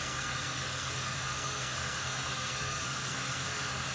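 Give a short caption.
Cordless drill motor running steadily as it spins a length of wire to twist it. It starts at a slower speed.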